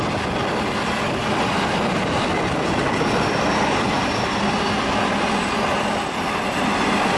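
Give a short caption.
Freight train wagons rolling past close by, their steel wheels rumbling steadily on the rails.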